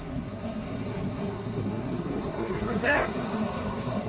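Engines of racing jet skis running hard on the water as a steady drone. About three seconds in, one engine's whine swoops up and then holds at a high steady pitch as that ski accelerates.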